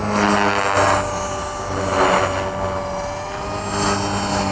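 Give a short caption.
Electric 450-size RC helicopter flying overhead: a steady whine of motor and rotor with a slightly wavering pitch.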